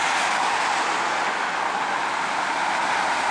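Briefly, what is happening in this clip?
Road traffic at a street intersection: cars passing.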